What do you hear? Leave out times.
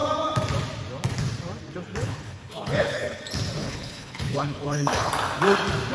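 A basketball bouncing on an indoor court amid players' indistinct calls and voices, all echoing in a large sports hall.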